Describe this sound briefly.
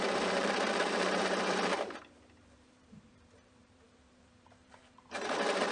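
Electric sewing machine stitching a hem through a wide hemmer foot.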